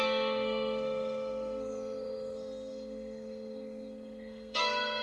In the small village of Mellery, sound of the bells ringing. This is an uncommon manner to ring the bells, according to liturgy it means nothing.
This small village is the only one in Belgium to have a called "Hell road" and a "Paradise road" !
9 April 2017, ~17:00